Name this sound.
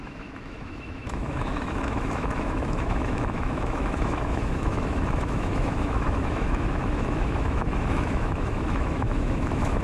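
wind noise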